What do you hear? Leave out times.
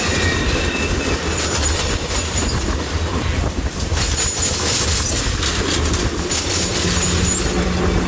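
Passenger cars of a steam excursion train rolling past close by: steel wheels clicking over the rail joints, with short high wheel squeals now and then.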